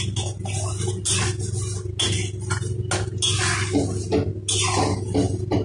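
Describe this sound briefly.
Metal spatula stirring curry in a metal kadai, scraping along the pan and clinking against its sides in irregular strokes.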